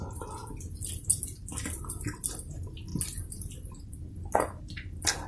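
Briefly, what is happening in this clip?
Fingers squeezing and mixing soft, wet rice with mashed vegetables on a steel plate: faint sticky squishes and small clicks.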